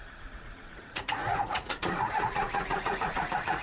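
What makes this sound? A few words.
diesel engine cranking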